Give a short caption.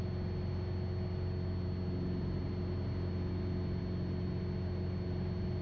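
Single-engine light aircraft's piston engine and propeller running steadily in the climb after takeoff: an even, low drone heard from the cockpit.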